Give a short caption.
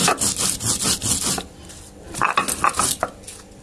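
A stone muller rubbed back and forth on a flat grinding stone (Bengali shil-nora), grinding spices into paste in rasping strokes, with a few short pauses.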